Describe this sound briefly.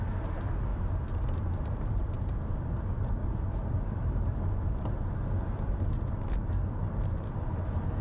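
A car running, with a steady low engine and road rumble and a few faint clicks.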